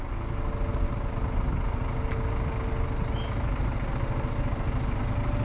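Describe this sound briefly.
Scania bus engine running as the coach passes close and pulls uphill.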